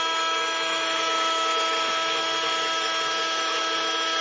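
3018 Pro desktop CNC router's spindle motor running with a steady whine.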